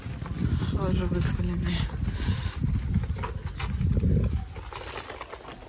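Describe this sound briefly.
Footsteps on a path and wind rumbling on the microphone of a handheld camera being carried while walking.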